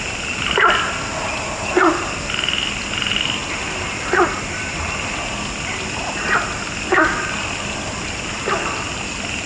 Nantou County, Taiwan - In the pool
Ecological pool, In the pool, Frogs chirping, Bird sounds
Zoom H2n MS+XY